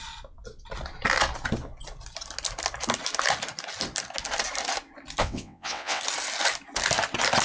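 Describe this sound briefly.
Trading-card packaging being torn open and crinkled: a card box's pull strip and foil card packs ripped and rustled by hand, in irregular sharp rips and crinkles.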